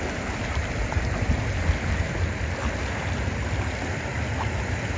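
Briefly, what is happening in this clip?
Steady rushing outdoor noise with a low, fluttering rumble underneath, unchanging throughout.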